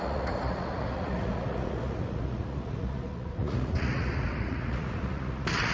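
Jai alai pelota hitting the walls and floor of the fronton: a few sharp, echoing hits in the second half, the loudest near the end, over a steady low rumble of the hall.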